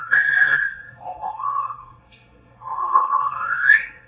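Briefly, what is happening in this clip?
African grey parrot whistling: a run of short whistled notes stepping up and down in pitch.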